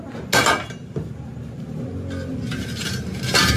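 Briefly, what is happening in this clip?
Steel wheel rims clanking as they are moved about.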